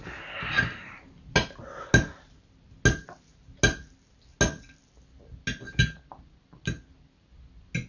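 Metal fork clinking and tapping against a ceramic plate while cutting scrambled eggs: about ten sharp clinks, under a second apart, each with a brief ring from the plate.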